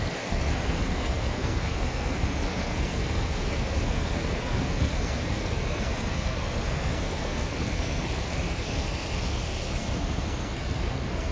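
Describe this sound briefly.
Fast-flowing floodwater rushing along a street after intense rain, a steady, unbroken rushing noise.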